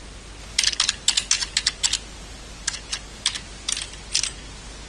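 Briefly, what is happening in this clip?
Keystrokes on a computer keyboard: typing in short bursts of quick taps.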